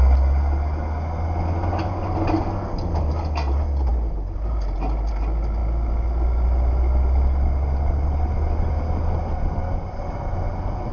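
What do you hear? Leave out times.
A small vehicle's engine running as it drives slowly, with a heavy low rumble from the camera mounted on its rattling metal body.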